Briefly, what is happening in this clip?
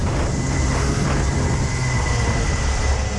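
Racing kart engine heard onboard at full race pace, its pitch climbing as it accelerates out of the corners and down the straights and dropping off each time it slows for the next bend, several times over.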